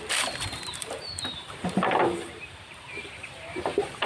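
Single-cylinder diesel engine of a VST 130 DI power tiller being turned over slowly by hand at its pulley to check tappet clearance. A few short scraping and clunking sounds come at intervals of about two seconds.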